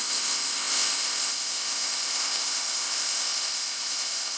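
Wire-feed (MIG-style) welding arc running a continuous bead along the corner seam of a steel smoker box: a steady, even hiss-and-crackle that stops suddenly when the trigger is released.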